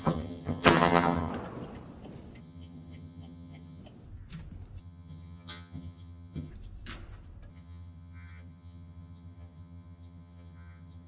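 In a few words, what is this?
clock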